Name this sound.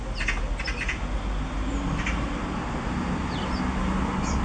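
bird chirps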